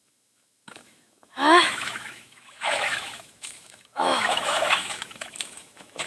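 A woman's wordless gasps and breathy exclamations: a sharp, rising gasp about a second in, then two more breathy bursts.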